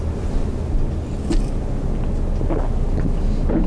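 A man drinking from a drinks can close to the microphone: a few faint swallows and small mouth sounds, spaced about a second apart.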